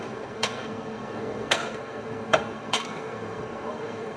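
Metal spatula knocking against a wok four times while stir-frying vegetables, over a steady hiss.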